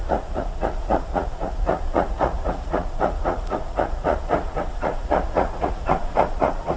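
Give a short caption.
GWR 4300 class 2-6-0 steam locomotive working a goods train, its chimney exhaust beating in a steady, even rhythm with a hiss of steam.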